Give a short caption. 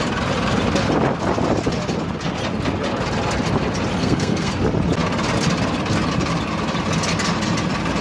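Farm tractor's diesel engine running steadily, heard from on board the tractor.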